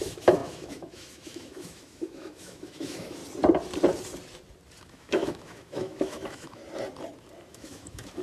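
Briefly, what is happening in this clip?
Painted steel tubing handled on a concrete floor and set into a chop saw's vise: irregular metallic clanks, knocks and scrapes, some leaving a short ring from the tube.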